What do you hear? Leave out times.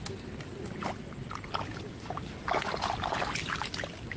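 Bare feet wading through shallow muddy water.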